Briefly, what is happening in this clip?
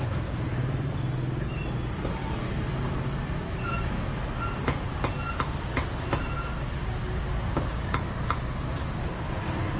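Cleaver chopping roasted meat, a run of sharp, irregular knocks over the steady low rumble of street traffic.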